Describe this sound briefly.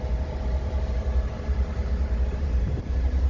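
Caterpillar 272D2 skid steer's diesel engine running, heard from inside the operator's cab as a steady low drone.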